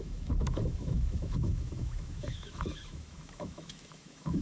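Wind buffeting the microphone and water lapping against a fishing kayak's hull, with scattered small knocks and clicks. The buffeting is strongest in the first couple of seconds and dies down briefly near the end.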